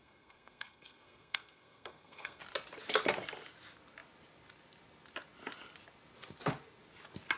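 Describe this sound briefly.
Irregular clicks and knocks of a plastic chainsaw handle and fuel tank being handled around the fuel cap.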